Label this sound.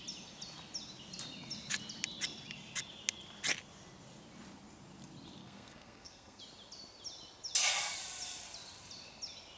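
pot and spoon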